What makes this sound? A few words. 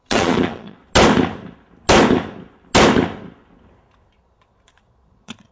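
rifle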